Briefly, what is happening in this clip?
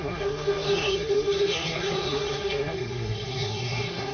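CNC router spindle running with a steady high-pitched whine while its bit cuts.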